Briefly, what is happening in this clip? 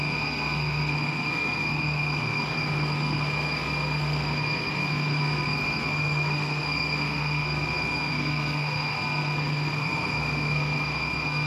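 Cabin noise of a Tupolev Tu-134B-3 in flight: the steady rush and hum of its two rear-mounted Soloviev D-30 turbofans.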